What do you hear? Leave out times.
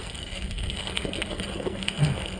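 Mountain bike riding down a rough, stony dirt singletrack: tyres rolling over dirt and stones and the bike rattling, with sharp knocks as it hits rocks.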